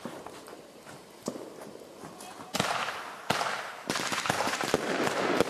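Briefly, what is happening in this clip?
A 49-shot, 20 mm firework cake (Argento Green Thunder) firing.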